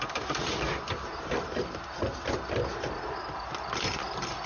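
Scattered light clicks, taps and rubbing as someone handles things in a truck cab, with a sharper click about four seconds in; the diesel engine is not yet running.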